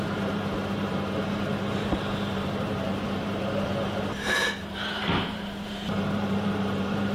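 Steady low electrical hum. It drops out briefly about halfway through, when a short rustling burst and a sharp click are heard, then the hum returns.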